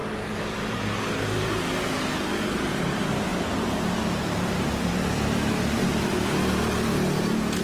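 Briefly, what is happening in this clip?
Cars and motorbikes passing close by on a road.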